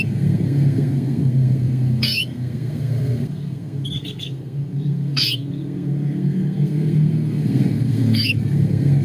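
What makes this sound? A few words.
canary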